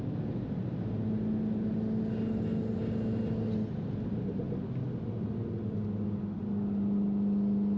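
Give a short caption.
VW Golf 7 GTI's turbocharged 2.0-litre four-cylinder heard from inside the cabin, running hard at high speed.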